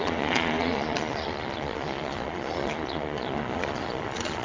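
Steady airport apron background noise, the distant rush of jet aircraft, with a few faint short high chirps scattered through it.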